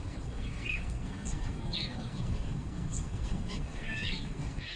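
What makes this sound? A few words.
animal calls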